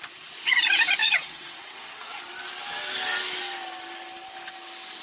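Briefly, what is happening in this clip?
Handheld wire brush scrubbing a car's brake rotor and caliper, metal bristles scraping on metal in three short bursts of quick strokes.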